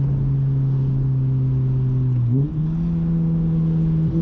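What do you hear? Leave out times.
Honda Civic Si's 2.4-litre four-cylinder running through an aftermarket Invidia N1 cat-back with a Magnaflow mid-pipe, heard from inside the cabin while driving. The exhaust note holds steady at cruise and rises and falls several times with the throttle.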